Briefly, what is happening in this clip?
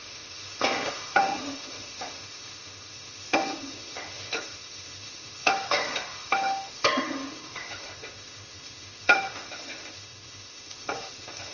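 A wooden spatula scraping and knocking against a nonstick pot as fried apple cubes are scooped out into a bowl.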